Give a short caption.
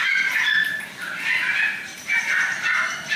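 Black and tan Pomeranian yipping and barking over and over in short, high-pitched barks.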